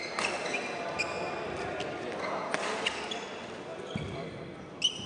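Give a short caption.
Badminton play on an indoor court: sharp racket strikes on the shuttlecock and short squeaks of shoes on the court floor.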